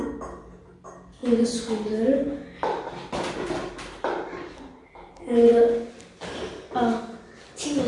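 Short wordless voice sounds of effort, a few held hums and 'uh's, while a lever-arm citrus press is pulled down on a lemon half, with faint clicks and squeezing noise from the press between them.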